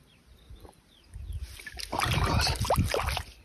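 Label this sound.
water splashing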